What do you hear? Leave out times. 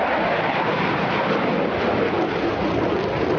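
RAF Eurofighter Typhoon FGR4 jet, its twin Eurojet EJ200 turbofans making loud jet noise as it passes.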